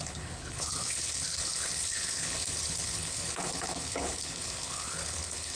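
Hot oil sizzling as a poa pitha deep-fries in an iron karahi; the sizzle swells louder about a second in as the cake meets the oil. A few sharp clicks of the metal spatula against the pan come a little past halfway.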